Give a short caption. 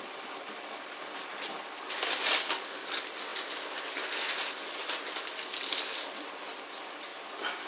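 Dried basil being crushed and crumbled between the fingers over a pot of vegetables.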